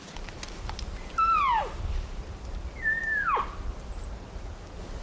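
Three cow elk calls: short mews that hold a high note briefly, then drop sharply in pitch, about a second and a half apart.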